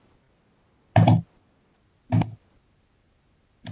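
Computer mouse clicking in near silence: a double click about a second in, another about a second later, and a faint click near the end.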